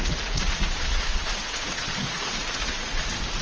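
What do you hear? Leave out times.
Rain falling steadily.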